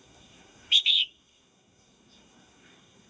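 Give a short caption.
Female red-whiskered bulbul calling.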